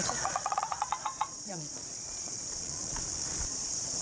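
Steady high chirring of crickets in a night-time chorus. In the first second and a half it is joined by a quick run of about a dozen short pitched pips.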